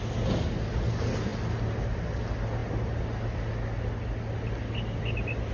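Seaside outdoor ambience: wind and water noise over a steady low hum, with a few faint high chirps about four and a half seconds in.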